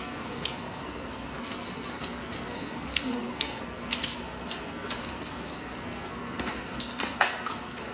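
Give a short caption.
People eating fried food off plates: scattered small clicks and clinks of plates and eating.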